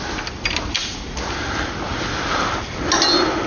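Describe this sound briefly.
A couple of faint ratchet-wrench clicks as it begins.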